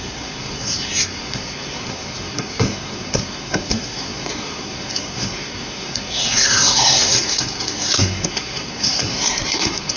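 Masking tape being peeled off thin wood strips wrapped around a pool cue butt, with small handling clicks and ticks. A longer crackly rasp of tape pulling away comes about six seconds in, then a sharp click and a run of quick ticks.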